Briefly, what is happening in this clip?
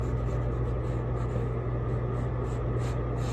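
Graphite pencil sketching on white copy paper: faint, scratchy strokes as curved outlines are drawn.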